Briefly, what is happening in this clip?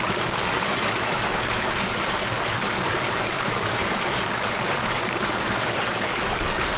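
A small mountain stream running steadily over rocks, with a constant splashing trickle.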